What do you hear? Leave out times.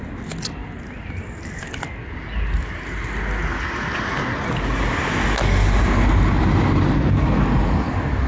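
Foil wet-cat-food tray being handled and scraped against stone as the food is tipped out, with crinkling and a run of sharp clicks.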